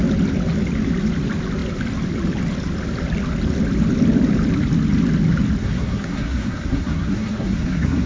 waterflow at the old watermill and a plane above
Lithuania, 6 October 2014, 12:30